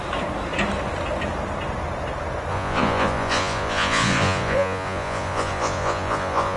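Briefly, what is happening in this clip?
A notched pine trunk being pushed over by hand.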